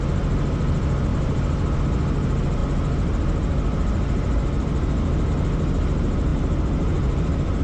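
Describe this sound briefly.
Helicopter running in flight: a steady, loud drone of rotor and engine noise.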